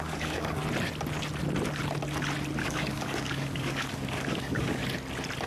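Kayak paddle strokes, the blades dipping and dripping water with small splashes. A low, steady hum runs underneath and fades near the end.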